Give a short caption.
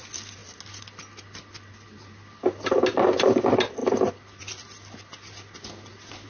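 Silicone spatula stirring and scraping chopped chicken around a nonstick frying pan: soft, irregular scrapes and taps.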